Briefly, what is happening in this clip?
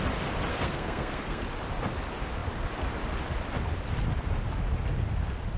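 Rushing river rapids, with whitewater waves splashing around a canoe's bow.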